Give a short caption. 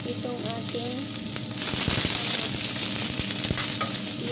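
Chopped onion and ginger sizzling as they fry in oil in a stainless steel pan.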